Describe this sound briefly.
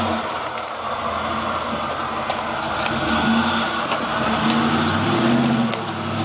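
Lifted pickup truck's engine revving in repeated surges as it crawls over a rough forest trail, with a few sharp cracks now and then.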